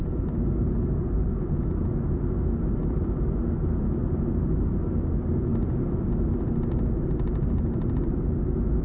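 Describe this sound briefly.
Steady low rumble of a car's tyres and engine heard from inside the cabin while driving at road speed.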